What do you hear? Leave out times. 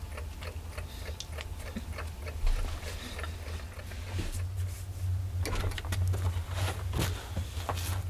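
Mechanical alarm clock ticking steadily.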